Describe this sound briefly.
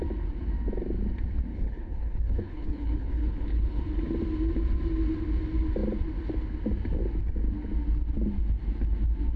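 Airflow buffeting a microphone mounted on a hang glider in flight: a steady, rumbling wind roar with a wavering hum running through it.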